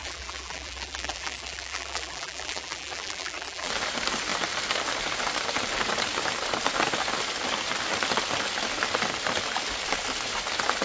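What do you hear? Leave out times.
Steady rain falling, a haze of many small drop ticks.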